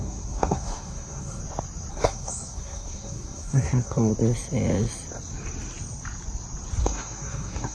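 A steady, high-pitched insect chorus from the woods, with a few faint footsteps on a dirt trail. Brief voices come in about halfway through.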